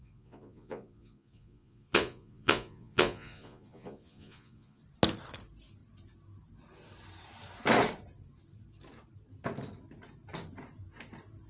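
Gentle hammer taps seating a sewing machine's wheel onto its shaft so it grips and won't slip: a handful of sharp, irregularly spaced knocks with quieter clicks between.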